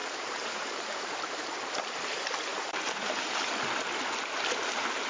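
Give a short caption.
Shallow stream running over rocks, a steady rushing of water, with a few brief splashes as stones are moved in the water.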